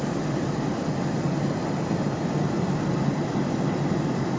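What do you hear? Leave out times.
Steady low road and engine noise heard inside the cabin of a moving car.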